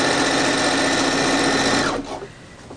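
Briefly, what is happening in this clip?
Electric sewing machine: a few light clicks.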